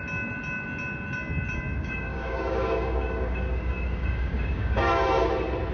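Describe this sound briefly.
Railroad crossing bells ringing steadily.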